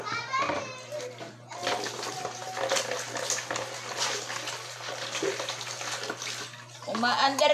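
Water splashing and pouring in a plastic basin at a sink, uneven with small knocks and clatters, under a steady low hum. A woman's voice is heard briefly at the start and speaks loudly near the end.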